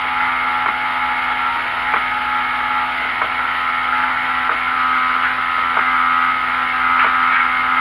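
Automatic pet feeder's small electric gear motor running steadily, turning the scoop drum through its drive, now on a home-made brass replacement cog. A faint tick comes round roughly every second and a quarter.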